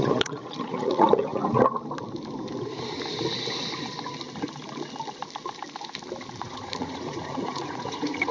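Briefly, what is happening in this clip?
Water gurgling and sloshing in an uneven wash, which cuts out or changes abruptly several times.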